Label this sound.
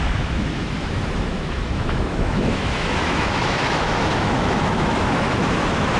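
ocean waves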